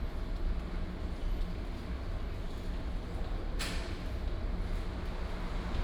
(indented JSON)
{
  "title": "IKEA Taoyuan Store, Taoyuan City - Automatic glass door",
  "date": "2017-07-05 16:23:00",
  "description": "Export, air conditioning, Escalator, Automatic glass door, Traffic sound",
  "latitude": "24.99",
  "longitude": "121.29",
  "altitude": "111",
  "timezone": "Asia/Taipei"
}